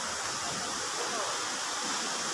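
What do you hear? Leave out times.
Steady rushing noise of surf and wind on an open beach, continuous and unbroken.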